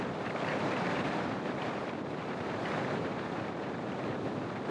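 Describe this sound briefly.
Wind rushing over the microphone of a small camera mounted outside a moving car, mixed with road and tyre noise, swelling and easing in uneven gusts.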